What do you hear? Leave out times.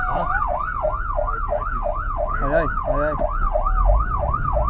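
Fire truck siren on a fast yelp.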